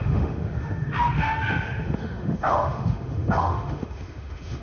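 XL American Bully dog barking, about four separate barks at uneven intervals.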